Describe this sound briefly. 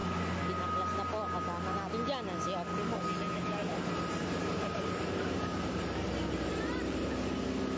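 Fire truck engine running steadily.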